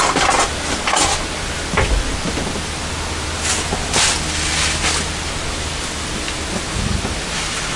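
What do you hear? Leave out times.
Handling noise as clothing and stored items are sorted: a few sharp knocks and clatters.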